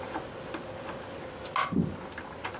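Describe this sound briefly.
A screwdriver being turned in the screw of a vintage Hoover Junior's handle bail to slacken it off: a run of small, irregular metal clicks and ticks.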